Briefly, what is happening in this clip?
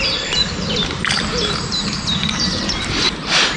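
Birds singing and chirping in woodland by a lake.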